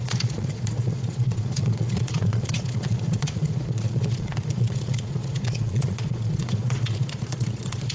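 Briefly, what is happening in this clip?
Wood fire crackling in an open fireplace: irregular sharp pops and snaps over a low, steady rumble.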